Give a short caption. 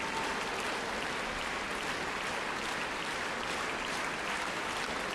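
Large concert-hall audience applauding, a dense, even clapping that holds steady throughout.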